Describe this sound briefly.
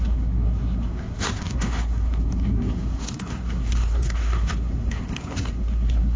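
A bicycle being handled on gravel while its seat height is adjusted: scattered small clicks and crunches.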